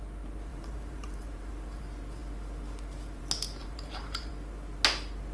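Screw cap being twisted off a bottle: a few small clicks and crackles, then one sharper click about four and a half seconds in, over a faint steady hum.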